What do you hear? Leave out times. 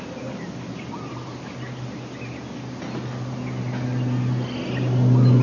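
Airbus A400M's four TP400 turboprops passing: a low, steady propeller drone.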